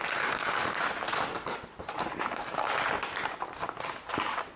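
Packaging and paper crinkling and rustling as a sealed puzzle guide is opened by hand, in irregular clusters of handling noise with short pauses between them.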